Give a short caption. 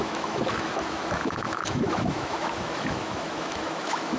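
Wind buffeting the microphone aboard a small boat on a lake.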